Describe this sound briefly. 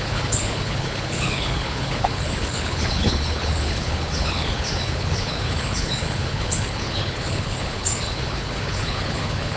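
Backyard songbirds calling, Northern Cardinal and American Goldfinches among them.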